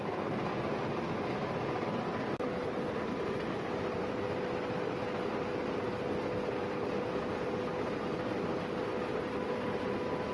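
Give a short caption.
Old belt-driven rice mill machinery running: a loud, steady mechanical din with a faint steady whine on top.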